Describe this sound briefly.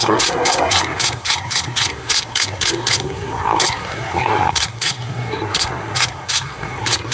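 A camera shutter firing in rapid bursts of clicks, over lions growling as they scuffle over a warthog carcass.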